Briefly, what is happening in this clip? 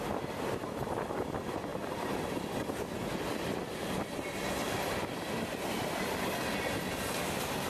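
Freight train's covered hoppers and tank cars rolling past at close range: a steady rumble with the wheels clacking over the track.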